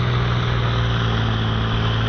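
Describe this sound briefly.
Case IH Magnum 8950 pulling tractor's diesel engine running steadily at low revs.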